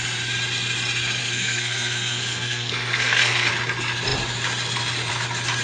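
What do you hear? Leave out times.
Motorized toy train's small motor and plastic gears running steadily with a fine clicking.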